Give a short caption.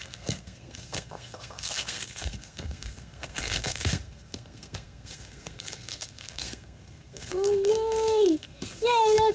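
Plastic and foil packaging of Pokémon card booster packs being torn and crinkled by hand, with scattered sharp crackles and a few short tearing bursts. The packs resist tearing open by hand.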